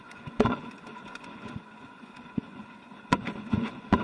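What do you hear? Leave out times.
Mountain bike rolling over loose gravel, with irregular sharp knocks and rattles as the bike jolts over stones, heard through a camera mounted on the bike or rider. A steady thin whine runs underneath.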